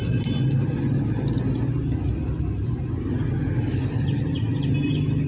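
Steady low rumble, with a single sharp click less than half a second in and faint high tones near the start and again about four and a half seconds in.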